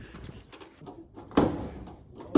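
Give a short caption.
A flat-tyred drag car being dragged up onto a steel car trailer: irregular scraping, creaking and clanking.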